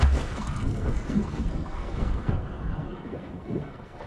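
Wind rumbling on the microphone over water sloshing against a boat's hull, growing quieter in the second half.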